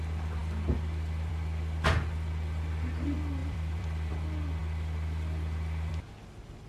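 A steady low mechanical hum that cuts off abruptly about six seconds in, with a sharp click about two seconds in and a lighter one about a second in.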